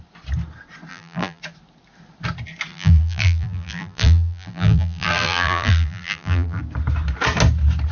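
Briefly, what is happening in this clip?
Clicks, knocks and rattles of a 3D-printed plastic folding-gun shell being handled and folded shut around an airsoft pistol.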